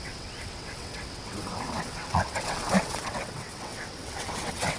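Two Jack Russell terriers play-fighting, with a run of short, rough noises from the dogs starting about two seconds in.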